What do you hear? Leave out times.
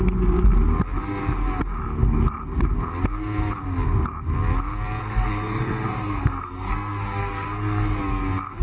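Two-stroke engine of a Yamaha jet ski running at speed, its pitch rising and falling again and again as the throttle is worked. Wind buffeting and the hiss of water spray run underneath.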